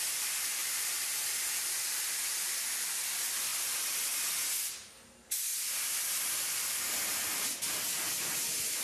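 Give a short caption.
Compressed-air spray gun spraying primer.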